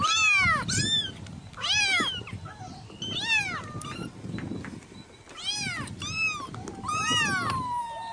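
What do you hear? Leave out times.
Kittens mewing over and over.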